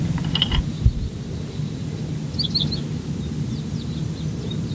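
Open-field ambience: a steady low rumble with a few short, faint bird chirps about two and a half seconds in.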